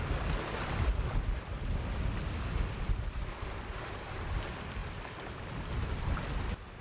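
Wind buffeting the microphone over the rush of waves and water streaming past the hull of a sailing yacht moving fast through choppy sea. The sound drops a little about six and a half seconds in.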